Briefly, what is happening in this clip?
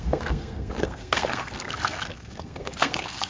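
Water splashing and sloshing against a boat's hull, with irregular splashes as a muskie is held by hand in the water alongside and released.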